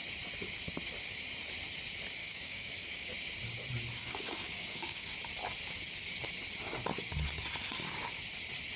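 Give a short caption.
A steady, high-pitched insect drone.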